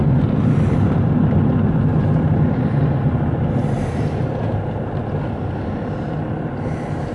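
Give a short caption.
Car driving on city streets, heard from inside the cabin.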